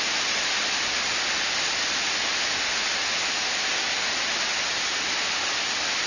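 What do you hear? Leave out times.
Steady rain falling, an even hiss of rain on roofs and waterlogged ground.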